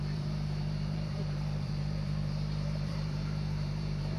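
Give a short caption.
A steady low mechanical hum.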